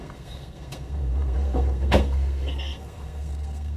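Wooden cabinet doors being opened and shut, with two sharp clicks about one and two seconds in, over a low rumble that swells in the middle.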